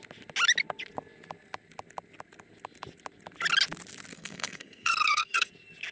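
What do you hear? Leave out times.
1991 Pacific football cards being slid off a stack one by one, each slide making a short, squeaky scrape of card on card.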